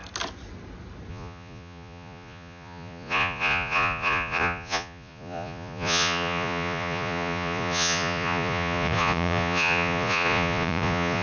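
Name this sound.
hammer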